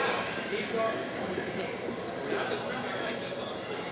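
Indistinct speech and background chatter in a large, echoing hall.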